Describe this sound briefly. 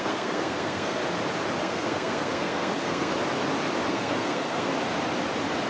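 Lynn Creek rushing over rocky rapids: a steady rush of running water.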